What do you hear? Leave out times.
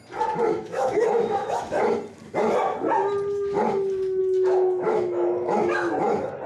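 Many shelter dogs barking in their kennels, a continuous overlapping din of barks and yips. Four long howls run through it, each sliding slightly down in pitch.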